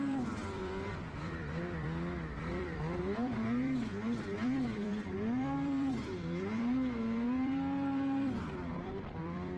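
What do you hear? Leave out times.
Two-stroke snowmobile engine revving up and down again and again, loud and close, as the sled is ridden through deep powder.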